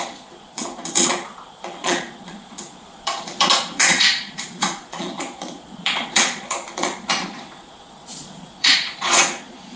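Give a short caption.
Small metal engine parts clicking and clinking irregularly as rocker-arm hardware is handled and fitted onto a cylinder head by hand.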